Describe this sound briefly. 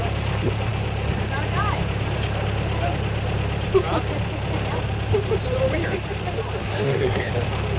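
Lifted Toyota 4Runner's engine idling as it crawls up a steep rock ledge.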